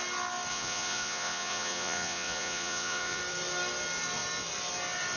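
Electric 1976 Newman M68 planer running steadily: a loud, continuous hum with several steady tones over a hiss, some tones fading in and out.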